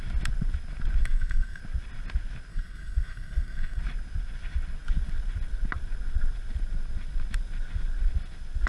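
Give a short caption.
Mountain bike riding over rocky dirt singletrack: a steady low wind rumble on the microphone, with frequent sharp clicks and knocks as the bike jolts over rocks.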